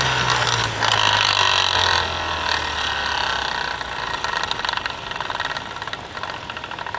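Deer feeder's battery-powered spinner motor running on a timer test, its hum slowly dropping in pitch and dying away over the first three to four seconds. A brief rustle about a second in.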